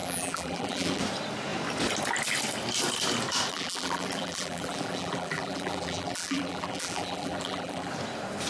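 Water poured from a plastic water bottle into a cup, splashing, among short clicks and knocks from handling the bottle.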